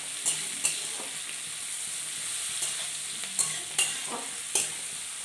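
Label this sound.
frying onions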